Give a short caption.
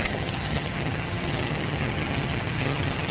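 City street traffic: vehicle engines running and idling with a steady low rumble, a bus engine idling close by.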